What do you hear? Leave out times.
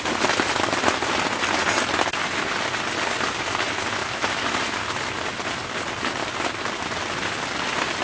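Heavy rain pattering steadily on the fabric of an ice-fishing shelter, a dense, even hiss of countless small drops.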